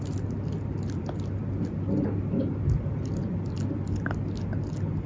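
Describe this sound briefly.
Italian greyhound puppy gnawing and chewing a dental chew stick.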